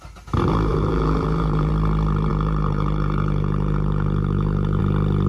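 A loud, steady low drone with many overtones starts abruptly under half a second in and holds level.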